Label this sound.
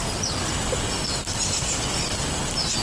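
birds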